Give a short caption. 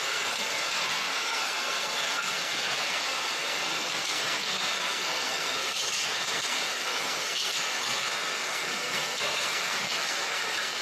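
Freight train of container flat wagons carrying tank containers running past at speed: a steady rumble of wheels on rail with repeated clicks as wheels cross rail joints, and a faint high wheel whine.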